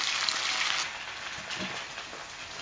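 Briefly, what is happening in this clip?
Eggs sizzling in a frying pan, with a steady hiss.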